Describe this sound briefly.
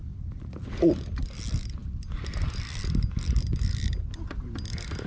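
Pflueger President spinning reel being cranked.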